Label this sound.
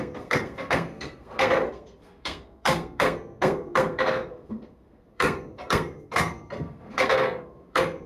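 hammer on anvil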